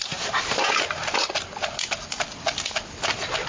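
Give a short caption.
Quick, irregular sharp wooden knocks and snaps: a wooden pestle pounding chilies in a wooden mortar, and dry twigs being broken.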